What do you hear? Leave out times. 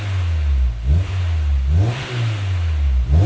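Honda S2000's four-cylinder engine through a Tanabe Medallion Touring cat-back exhaust with dual mufflers, stock header and catalytic converter. It idles.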